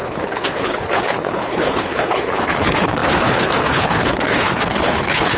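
Strong wind buffeting the microphone: a gusty rushing noise that grows louder and deeper about three seconds in.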